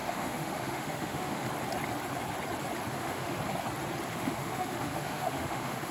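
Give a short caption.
A shallow stream spilling over rocks in a small cascade: a steady, even rush and splash of water.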